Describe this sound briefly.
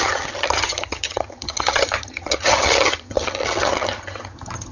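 Irregular bursts of crinkling and crackling from a plastic tub being handled and tipped, with dry crumbled ayilo clay shifting inside it.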